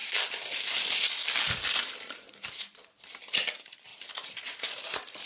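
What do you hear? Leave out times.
Plastic film wrapping being crinkled and torn off a tarot card deck.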